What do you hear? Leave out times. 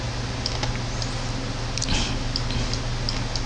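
A handful of soft, scattered clicks from a computer mouse and keyboard, over a steady low electrical hum.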